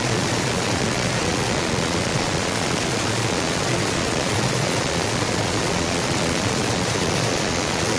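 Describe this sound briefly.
Waterfall pouring into a rocky pool and river, a steady rush of water that does not let up.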